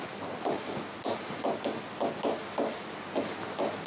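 A pen writing a line of text on a board: a faint run of about ten short strokes, roughly two or three a second.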